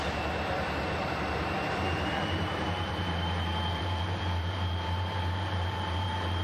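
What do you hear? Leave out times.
Diesel-electric freight locomotives running under power as the train pulls away.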